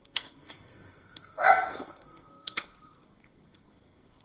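A dog gives a single short bark about one and a half seconds in, among a few light, sharp clicks of cutlery on a plate.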